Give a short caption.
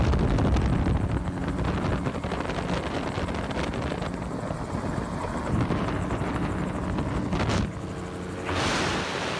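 Wind buffeting the phone's microphone in an open-cockpit gyrocopter in flight, over a steady drone from the aircraft's engine and rotor.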